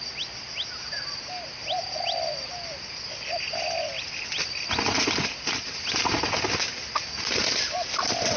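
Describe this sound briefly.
Red junglefowl giving soft, short, low calls, repeated in clusters.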